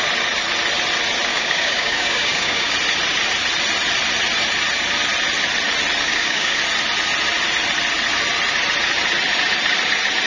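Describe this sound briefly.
Band sawmill running steadily, its blade cutting lengthwise through an acacia wood beam.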